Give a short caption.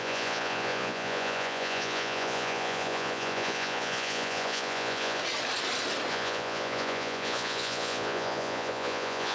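Double-stack intermodal freight train's well cars rolling past slowly: a steady rumble of steel wheels on rail, with the clickety-clack of wheels over the rail joints.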